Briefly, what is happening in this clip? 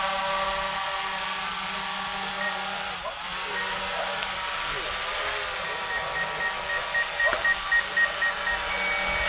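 Small quadcopter drone's propellers whining as it hovers and manoeuvres low, the pitch shifting up and down several times.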